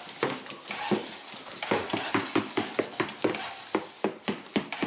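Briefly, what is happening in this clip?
A tortoise's shell and claws knocking against a plastic toy pickup truck and clicking on a hardwood floor: a long run of irregular clicks and clattery knocks.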